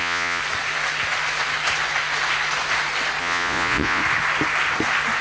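Audience applauding steadily, with a sharp knock about four seconds in and a couple of fainter ones after it.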